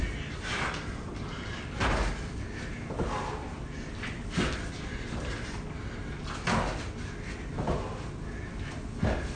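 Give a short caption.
A person doing repeated squat thrusts on a gym floor.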